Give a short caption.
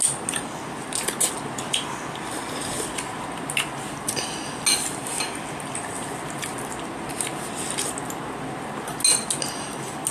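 A person eating with their fingers, close up: chewing and biting, with scattered sharp clicks and clinks against a plate, a few of them louder, over a steady background hiss.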